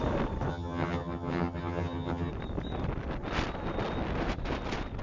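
Strong wind buffeting the camera's microphone in a constant low rumble.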